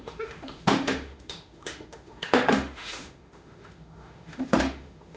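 Plastic bottle partly filled with liquid being flipped and landing on a wooden table: three knocks with a dull thud, about two seconds apart.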